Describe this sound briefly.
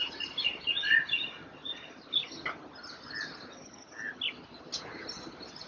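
House sparrows chirping in short, repeated calls.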